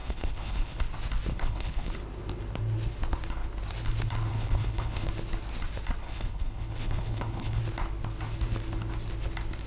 Hazel Tindall knitting with a belt, Aith, Shetland Islands, UK - Hazel Tindall - crowned the World's fastest knitter in 2008 - knitting with a traditional Shetland knitting belt
In 2008, Hazel Tindall won the International Championship for the World's Fastest Knitter, completing 262 stitches in under 3 minutes, which is completely amazing, and definitely a knitting speed to aspire to! In Shetland, knitters have traditionally knitted garments with the aid of a special belt. The belt is made of leather and has a stuffed cushion with holes in it, stuffed with horsehair. Into this stuffed cushion, the knitter can shove the end of a very long steel needle, freeing up the hand which would have otherwise held that needle, and holding the garment firmly in place while the knitter progresses with it. Many of the traditional Shetland garments such as "allovers" (sweaters covered all over with a coloured pattern) are knit on long steel needles in this way. Hazel has a beautiful collection of old knitting belts, many of which are worn and show signs of being damaged by repeatedly having sharp steel needles shoved into them!
7 August 2013, ~10:00